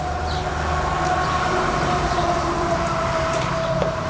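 A steady mechanical drone with a low hum and several held tones, the highest of them sagging slightly in pitch partway through.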